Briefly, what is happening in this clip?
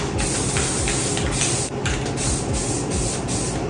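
Aerosol spray can of primer hissing as it coats a bare axle housing, in repeated passes broken by short pauses.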